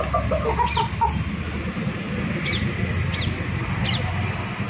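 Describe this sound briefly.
Rooster clucking.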